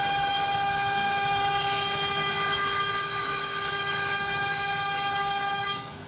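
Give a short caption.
CNC wood router spindle running with a steady whine, and a louder, higher-pitched scream in three long spells as the spinning bit cuts grooves into the wood panel.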